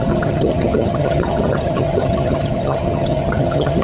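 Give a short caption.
Aquarium water trickling and pouring, likely from the filter outflow, with many small irregular ticks of bubbles or drips and a steady hum underneath.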